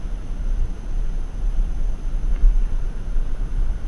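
Low, uneven rumble on the action camera's microphone, under a faint steady high whine, with no distinct sound from the fish fight.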